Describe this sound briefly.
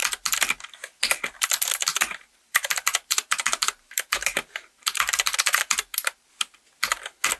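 Mechanical keyboard with Gateron Green clicky (click-jacket) switches in an aluminium case with a brass plate: sharp clicks in short runs, thinning to scattered single key presses.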